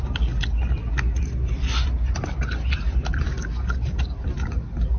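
A macaque biting and chewing juicy watermelon flesh: irregular wet crunches and smacks, several a second, over a steady low rumble.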